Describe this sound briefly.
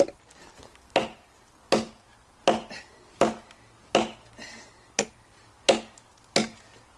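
Cold Steel Trail Hawk tomahawk chopping into a hard seasoned elm log.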